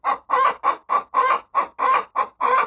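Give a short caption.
Domestic hen cackling after laying an egg.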